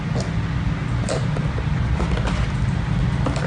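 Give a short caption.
Cardboard product box being opened by hand: the top flap pulled open and the box tipped and handled, giving scattered sharp clicks, taps and light scrapes of card.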